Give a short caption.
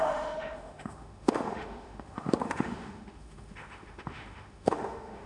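Tennis rally on a clay court.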